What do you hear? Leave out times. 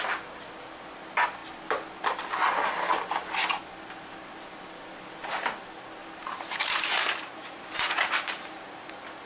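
A cardboard motherboard box and its packaging being handled: scattered clicks and knocks, with several bursts of rustling from the plastic bag and the paper inserts.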